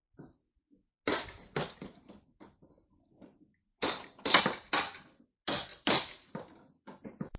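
Sheet-metal brake bending metal trim: a string of sharp metallic clanks and bangs at irregular intervals as the handle is worked and the long metal strip flexes and rattles.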